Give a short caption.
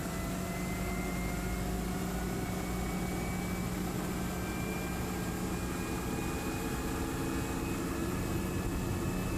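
Helicopter turbine engine spooling up after start, heard inside the cabin.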